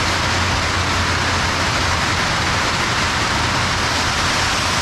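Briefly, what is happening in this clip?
A steady rushing hiss.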